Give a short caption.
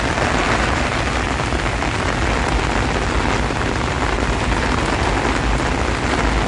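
Steady monsoon rain falling, a constant even hiss without a break.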